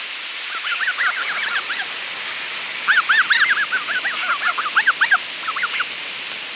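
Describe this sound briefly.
Canada goose goslings peeping: bursts of quick, high-pitched chirping calls, several clusters coming and going.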